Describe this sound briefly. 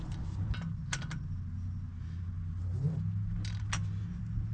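Torque wrench ratcheting as nuts on a wheel spacer are tightened to 130 ft-lb, with irregular metallic clicks and knocks over a steady low hum.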